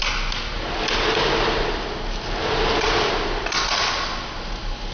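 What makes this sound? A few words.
plastic rustling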